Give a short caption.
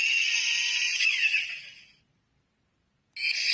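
Miniature turbocharger keychain playing recorded turbo spool-up whistles through its tiny speaker.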